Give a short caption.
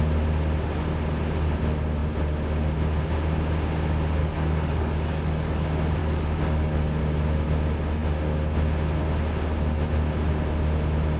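Cessna Skyhawk's piston engine and propeller running steadily in cruise, heard from inside the cockpit: a loud, even drone with a steady low hum.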